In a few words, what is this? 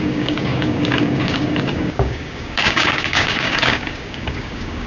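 plastic bag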